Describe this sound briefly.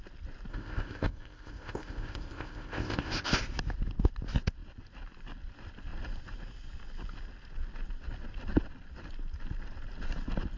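Mountain bike ridden over a dirt and leaf-litter forest trail: steady tyre and trail noise with the bike rattling, broken by several sharp knocks as it goes over bumps.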